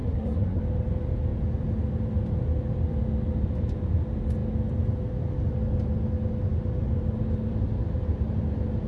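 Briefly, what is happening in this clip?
Steady cabin noise of an Airbus A319-132 climbing: rushing air and the drone of its IAE V2500 turbofans.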